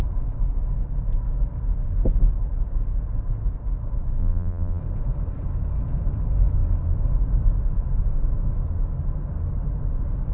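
Steady low road rumble of a 2024 Toyota RAV4 at highway speed, heard inside the cabin.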